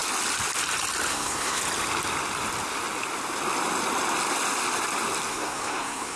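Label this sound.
water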